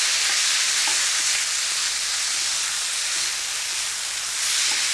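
Mutton strips with garlic, ginger and spring onion sizzling in hot sesame oil in a wok as they are stirred: a steady frying hiss with a few faint ticks.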